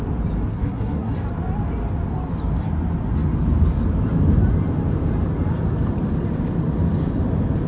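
Steady road and engine rumble inside the cabin of a moving car, swelling slightly about four seconds in.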